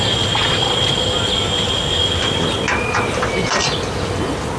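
Insect noise: a steady high-pitched insect drone that cuts off about three seconds in, followed by a few sharp clicks, the loudest a little later.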